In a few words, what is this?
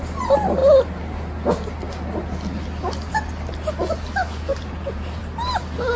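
puppy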